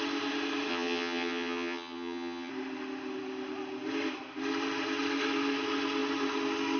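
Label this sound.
steam whistle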